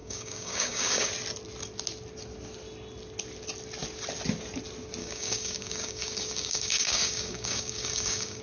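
Bubble wrap and plastic packaging crinkling and rustling in the hands as a bubble-wrapped earphone box is pulled from a cardboard shipping box, with scattered small clicks and one loud crinkle about seven seconds in.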